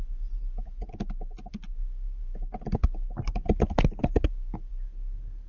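Typing on a computer keyboard: a short run of key clicks about half a second in, then a faster, louder flurry of keystrokes from about two and a half to four seconds in.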